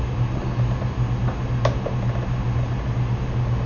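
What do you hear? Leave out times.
A few sharp clicks.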